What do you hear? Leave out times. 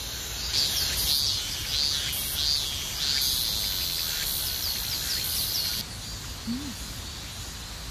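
Summer forest ambience.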